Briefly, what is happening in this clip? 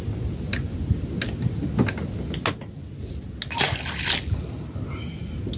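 Water sloshing and lapping against a small boat's hull, with wind on the microphone, and scattered light clicks and knocks.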